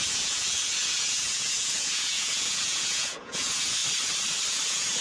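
Oxyacetylene cutting torch hissing steadily as its oxygen jet blows through a steel bolt, briefly dropping out about three and a half seconds in.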